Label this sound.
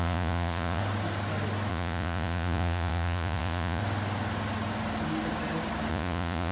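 hum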